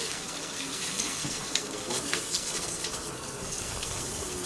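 Steady rush of running water from the water-ballast system of a water-powered funicular car, the water that drives the cliff railway.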